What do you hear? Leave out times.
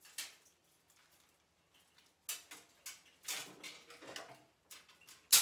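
Kamsin K-SC7C 15-gauge pneumatic C-ring gun firing C-rings to clinch chicken wire together.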